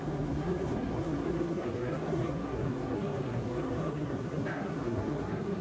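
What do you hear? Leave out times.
Atlanta airport Plane Train automated people mover running through its tunnel, heard from inside the car.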